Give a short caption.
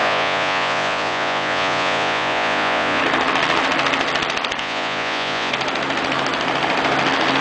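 Cruise ship horn holding a long, steady low note.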